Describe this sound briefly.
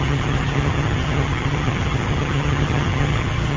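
Helicopter in steady forward flight, heard from inside the cabin: a loud, unchanging engine and rotor drone with wind noise.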